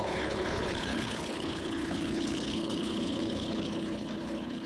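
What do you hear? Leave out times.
Briggs & Stratton V2 627 cc twin-cylinder engine and propeller of a single-seat microlight flying past, growing louder as it approaches.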